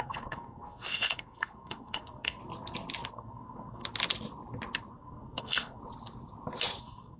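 Sheet of printer paper being folded and creased by hand into a paper airplane wing: soft rustles and crinkles, with a few sharper crinkles about a second in and again toward the end.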